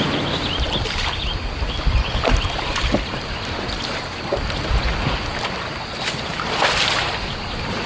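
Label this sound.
motorboat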